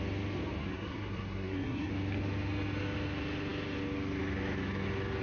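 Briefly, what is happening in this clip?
A steady mechanical hum from a running motor or engine, holding an even pitch with small shifts. No thunder stands out.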